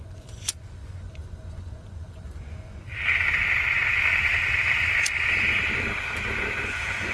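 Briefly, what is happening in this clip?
Skotti portable gas grill being set up: a run of about ten sharp metallic clicks.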